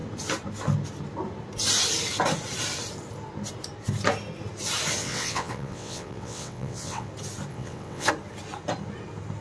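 Spatula stirring and scraping roasting gram flour (besan) in ghee around a nonstick kadai: irregular scraping strokes with a few light knocks against the pan.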